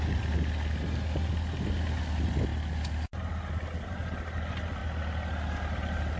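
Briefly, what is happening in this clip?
Caterpillar D2 crawler tractor's diesel engine running steadily under load as it pulls a trailed disc plough through stubble.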